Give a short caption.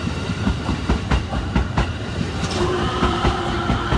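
JR East 255 series electric express train passing close by, its wheels clacking rapidly over the rail joints.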